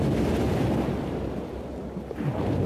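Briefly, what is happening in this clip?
Ocean surf washing up a sandy beach, with wind. The waves swell a couple of times.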